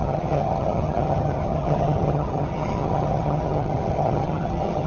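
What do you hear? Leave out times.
Interior running noise of a Qingdao Sifang–built MTR Kwun Tong line Q-Train metro car in motion.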